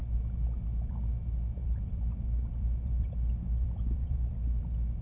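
Steady low room hum, with faint short squeaks of a dry-erase marker writing on a whiteboard.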